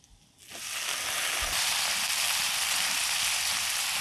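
Sliced bitter gourd and potato hit hot oil in an iron wok and sizzle, starting suddenly about half a second in and holding steady: the raw vegetables going into the oil with the fried onion and garlic.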